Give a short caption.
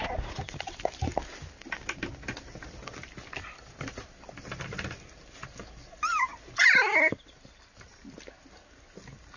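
Young white baekgu puppies whimpering and squealing.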